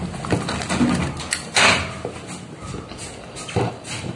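Scissors and hands working at a cardboard phone box: a few light clicks and snips, the loudest a short rasp about two seconds in.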